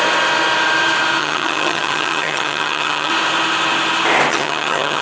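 Lodge & Shipley 21 x 98 heavy-duty engine lathe running under power, its headstock gearing and drive giving a steady, even hum. A few light clicks and a brief clatter about three and a half seconds in break over the hum.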